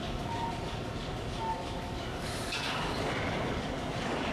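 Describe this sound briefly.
Vintage 1930s New York City subway cars (R1–R9 types) pulling out of a station.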